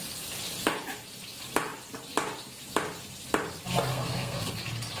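Oil sizzling steadily in a wok as shallots, garlic, turmeric and candlenuts fry, with a run of about seven sharp knocks, roughly one every half second, during the first four seconds.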